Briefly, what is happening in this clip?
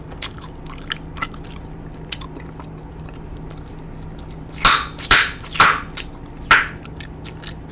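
Big League Chew bubble gum chewed close to the microphone: wet clicks and smacks throughout.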